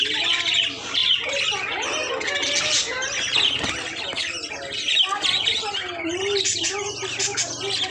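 A flock of budgerigars chirping and chattering continuously, a dense mix of rapid high chirps and warbles.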